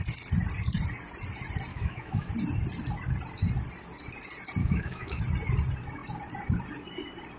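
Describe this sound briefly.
A pile of dry chalk sticks clattering and clinking against one another as a hand stirs and spreads them, with many irregular light clicks and a few duller knocks.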